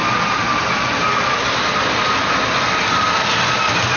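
Tyco HO scale Alco C-430 model locomotive running and pulling a long freight train: a steady high motor whine over the rolling hiss of wheels on the track.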